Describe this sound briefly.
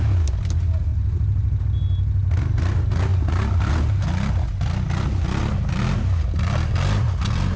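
ATV engine working under load as the quad climbs a rocky, muddy creek bed, its engine note rising and falling with the throttle.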